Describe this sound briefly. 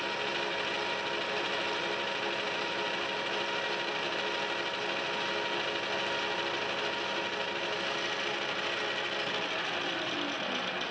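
Metal lathe running at steady speed while a boring bar takes a finishing pass inside a metal tube's bore, with a steady gear hum and whine. The spindle comes up to speed just as the sound begins.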